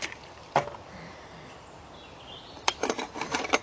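Handling knocks on a wooden table: a single sharp knock just under a second in, then a quick run of small metallic clinks near the end as a Trangia spirit burner is fitted into a folded sheet-metal pot stand.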